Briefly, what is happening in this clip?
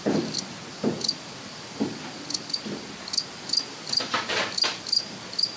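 A male field cricket chirping by rubbing its raised wings together.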